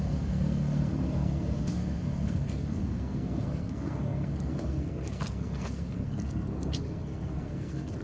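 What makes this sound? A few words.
motor hum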